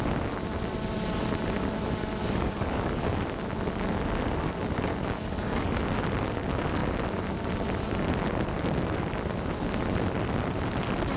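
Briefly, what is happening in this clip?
Small camera drone's electric motors and propellers whirring steadily over wind noise, the motor whine shifting in pitch several times as it flies.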